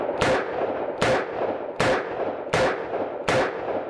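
Taurus 627 Tracker revolver with a 4-inch ported barrel firing .357 Magnum jacketed soft points double action: a rapid, evenly spaced string of loud shots, about one every three-quarters of a second, each followed by a short echo.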